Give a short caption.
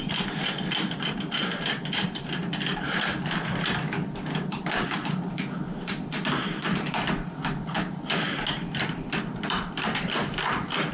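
Screwdriver turning the mounting screws of an interior door knob.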